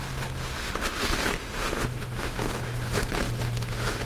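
Clear plastic bag crinkling as the bagged electric lift pump motor is handled and turned over, with a sharper crackle about three seconds in.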